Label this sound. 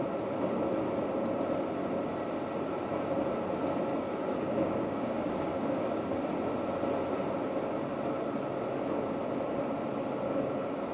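car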